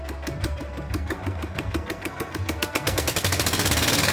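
Small single-cylinder diesel generator engine running on diesel made from plastic bottles, firing in an even beat of about eight strokes a second. About three seconds in it speeds up and gets louder.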